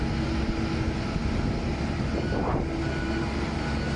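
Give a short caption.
Construction machinery engines, a skid-steer loader among them, running steadily with a constant hum.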